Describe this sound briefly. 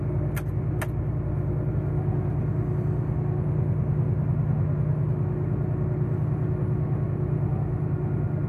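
Steady drone of a Kenworth semi truck cruising at highway speed, heard inside the cab: engine hum and tyre and road noise.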